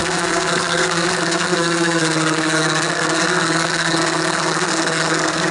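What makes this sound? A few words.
quadcopter drone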